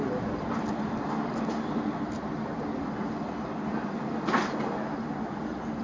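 Steady low background rumble with a faint hum, and one short sharp knock about four and a half seconds in.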